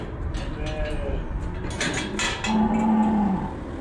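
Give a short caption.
Cattle mooing in a barn.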